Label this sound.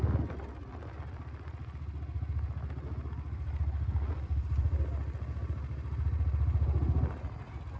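motorcycle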